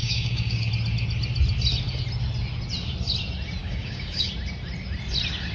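Songbirds chirping, short high chirps in scattered clusters throughout, over a steady low background hum.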